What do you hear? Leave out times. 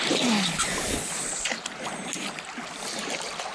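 Calm shallow sea water lapping and gurgling against a rocky shore.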